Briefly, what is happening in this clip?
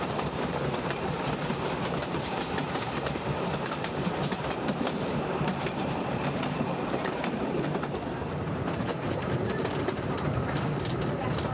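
Narrow-gauge forest railway train running, with steady wheel-on-rail noise heard from the open-sided carriages.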